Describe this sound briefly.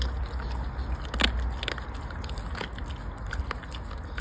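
German shepherd chewing and crunching raw chicken, with a series of sharp cracks.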